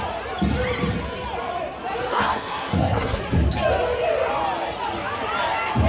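A basketball being dribbled on a hardwood gym floor, a few separate thumps, over the chatter of spectators' voices.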